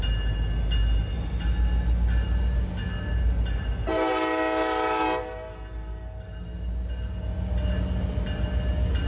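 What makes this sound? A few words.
train horn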